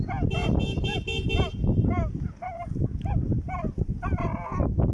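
A flock of white domestic geese honking over and over as they walk, with short calls following each other every fraction of a second and a harsher squawk near the end. About a second in there is a short, rapid pulsing buzz.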